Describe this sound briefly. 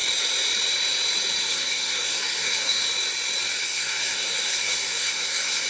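Nitrogen hissing steadily through the heat pump's copper refrigerant lines, with a high whistle over the hiss. It is being purged through the lines before brazing so the joints do not oxidise.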